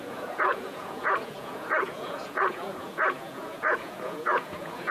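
German Shepherd Dog barking steadily and rhythmically at a motionless protection helper, about three barks every two seconds: the guard-and-bark (hold and bark) of an IGP protection routine, the dog holding the helper in place without biting.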